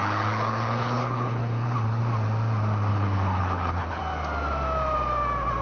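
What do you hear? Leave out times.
Formula Renault 2.0 race car's 2.0-litre four-cylinder engine heard from the open cockpit, revving up and down in pitch as the car accelerates, shifts gear and slows for the corners.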